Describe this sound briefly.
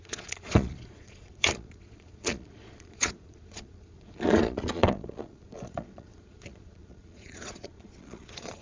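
Glossy slime mixed with clay, glitter and foam beads being kneaded, stretched and squeezed by hand. It makes irregular sharp pops and crackles.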